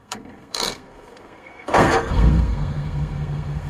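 1940 Ford Tudor's Ford 8BA flathead V8, with two Stromberg 97 carburettors and dual glasspack exhaust, started with a push button: after two light clicks it fires about two seconds in and settles straight into a steady idle.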